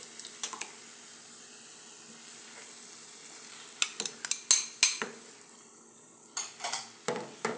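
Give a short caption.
Ground beef mixture sizzling softly in a frying pan.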